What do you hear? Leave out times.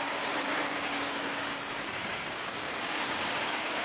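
Active 2.0 electric pressure washer spraying a steady hissing jet of water while its motor and pump hum.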